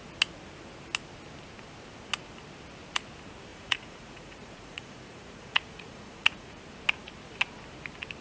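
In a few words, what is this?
clicks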